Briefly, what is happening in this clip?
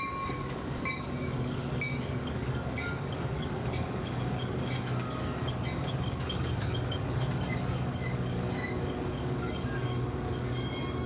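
Metra diesel commuter train approaching and passing a station.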